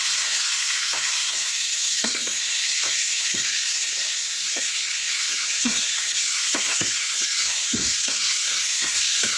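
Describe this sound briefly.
Chicken pieces sizzling as they fry in oil in a nonstick pan.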